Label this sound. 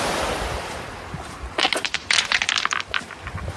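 sea waves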